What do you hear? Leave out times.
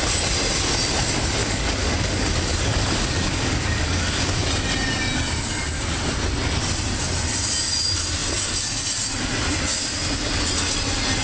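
Double-stack intermodal freight cars rolling past with a steady rumble of wheels on rail.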